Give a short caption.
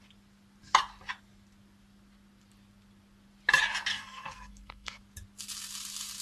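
A metal fork clinking and scraping on a ceramic plate of roasted peppers and feta, in short scattered strokes.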